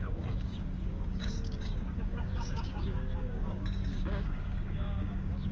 urk: staverse kade - the city, the country & me: beach opposite industrial harbour
evening ambience
the city, the country & me: june 11, 2013